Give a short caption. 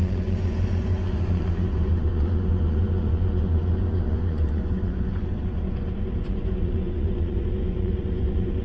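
John Deere 135D excavator's diesel engine running steadily at a constant speed.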